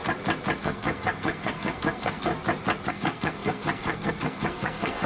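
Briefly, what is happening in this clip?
Electric motor-driven pounding press hammering its plunger down on a thin sheet of food over a roller.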